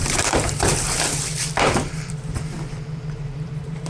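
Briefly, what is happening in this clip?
Trading cards and shrink-wrapped card boxes being handled: packaging rustling and crinkling.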